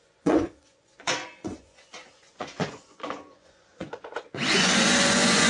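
A few separate knocks and clicks as the cord and body are handled. Then, about three-quarters of the way in, the Hart 6-gallon stainless steel wet/dry vac switches on. Its motor quickly comes up to a steady, loud rushing run.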